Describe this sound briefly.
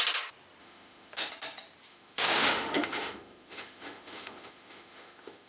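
Hammer blows on a homemade sheet-metal punch, a car engine valve driven through 1 mm zinc-coated steel sheet to punch holes.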